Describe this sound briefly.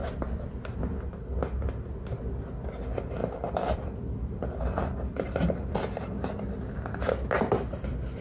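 Close handling noise of a small cardboard mailer box being packed and tied with jute twine: rustling, scraping and small knocks of cardboard and wrapping.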